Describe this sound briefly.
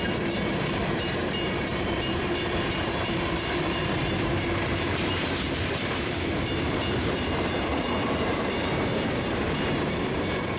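Freight train cars rolling through a grade crossing: a steady rumble of wheels on rail with clickety-clack over the rail joints. A mechanical crossing bell rings in fast, regular strokes over it.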